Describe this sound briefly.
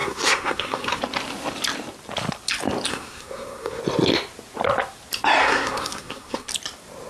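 Close-miked eating of instant ramyeon noodles.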